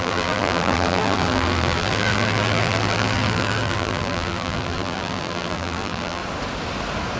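Road traffic passing on a city street: tyre noise and the running engines of cars, a taxi and a double-decker bus. A low engine drone is strongest in the first half.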